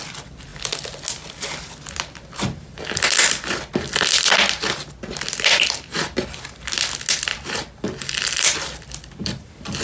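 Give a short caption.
Snow fizz slime being stretched, poked and squished by hand, crackling in irregular bursts.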